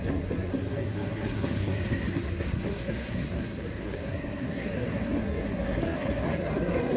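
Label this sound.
freight train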